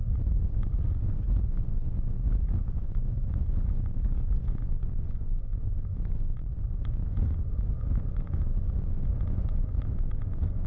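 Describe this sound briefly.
Loud, steady low rumble inside the cabin of a BMW 530i being drifted hard on snow: engine and tyre noise heard from inside the car.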